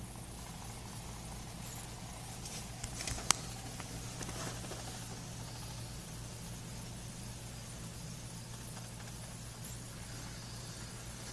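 Steady low hum, with a couple of sharp clicks about three seconds in.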